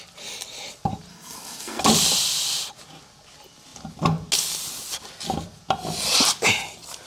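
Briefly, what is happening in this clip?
Lug nuts being spun onto a pickup's wheel studs by hand: scattered metal clinks, scrapes and rustling.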